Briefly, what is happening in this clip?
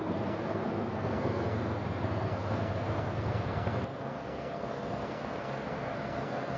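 Armoured vehicles and army trucks of a military column driving past on a wet road.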